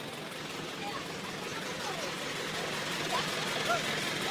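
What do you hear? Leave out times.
Isuzu Elf truck engine idling steadily.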